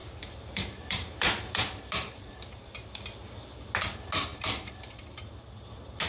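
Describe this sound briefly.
Small hammer tapping a new cotter pin through the hole in a Farmall Cub's front wheel spindle: about seventeen light, sharp metal taps in four quick runs.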